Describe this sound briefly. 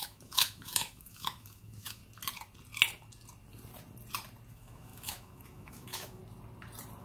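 A dog crunching and chewing a raw carrot.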